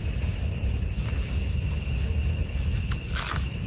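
Steady high drone of insects in the woods, with a brief scratchy rip of gear being handled about three and a half seconds in.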